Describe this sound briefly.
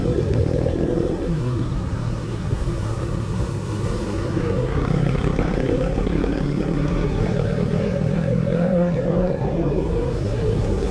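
2016 Yamaha MT-03's 321cc parallel-twin engine through an Arrow Thunder full-system exhaust, under way: the note climbs and drops back several times as it is revved up and shifted.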